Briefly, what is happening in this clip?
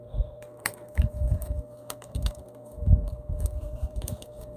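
Square origami paper being folded and creased by hand: irregular crinkling and crackling with soft low thumps of handling, over a faint steady hum.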